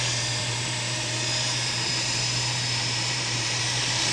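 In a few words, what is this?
hair clippers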